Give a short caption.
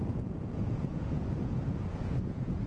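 Wind buffeting a helmet-mounted microphone on a moving scooter, over the engine and tyre noise. It is steady and loud, dipping briefly a few times.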